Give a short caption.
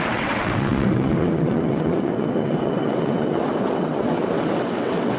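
Tram running at speed, heard from inside the car.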